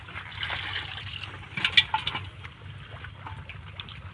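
Shallow muddy water sloshing and splashing as hands and a plastic basket move through it, with a cluster of sharper splashes about two seconds in. A low steady hum runs underneath.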